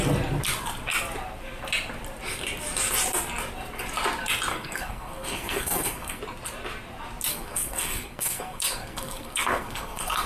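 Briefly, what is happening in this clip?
A person chewing tender chicken meat with scattered wet mouth clicks and lip smacks.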